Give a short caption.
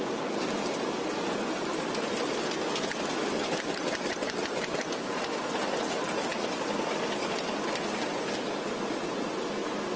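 Automated letter-sorting machine running: a steady mechanical rush with fast clicking as letters feed through and stack in its bins.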